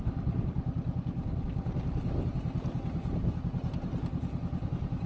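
Honda CB500X motorcycle's parallel-twin engine running steadily at low revs, an even pulsing exhaust note as the bike rolls along an unsealed track.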